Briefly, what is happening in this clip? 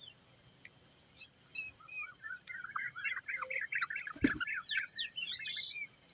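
Rufous treepie nestlings begging.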